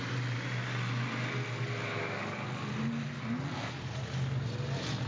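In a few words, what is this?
monster truck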